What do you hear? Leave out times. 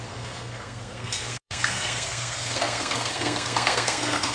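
High-voltage spark electrode smeared with toothpaste, crackling and hissing steadily while held in the mouth.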